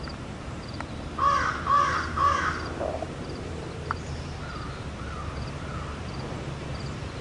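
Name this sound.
bird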